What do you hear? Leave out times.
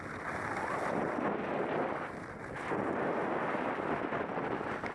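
Skis sliding and scraping over packed snow during a downhill run, with wind buffeting the microphone; the rushing noise swells and eases several times.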